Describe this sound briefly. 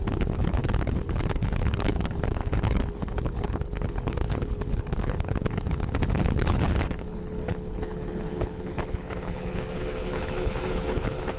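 Mercury OptiMax 300XS V6 two-stroke outboard running at high speed on a tunnel-hull speedboat, a steady engine note that slowly climbs in pitch.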